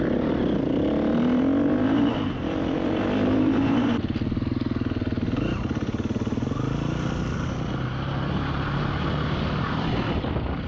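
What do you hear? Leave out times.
Enduro dirt bike engine running under load while being ridden, its revs repeatedly rising and falling as the throttle opens and closes.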